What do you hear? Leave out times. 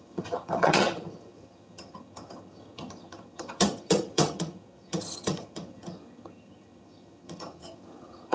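Small metal clicks and taps of nuts, washers and hand tools being handled while an earth-cable bolt is refitted to a welder terminal.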